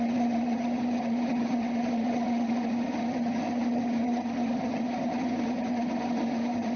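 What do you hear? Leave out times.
Small aircraft engine running steadily at constant throttle in flight, one unchanging pitch, with a loud rush of wind noise over it.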